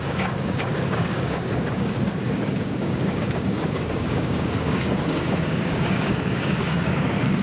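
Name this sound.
steam train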